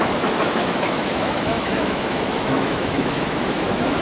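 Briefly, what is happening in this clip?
A steady rushing and rattling from a water-chute ride: water running down the chute and the ride's train moving along its steel track, with faint voices underneath.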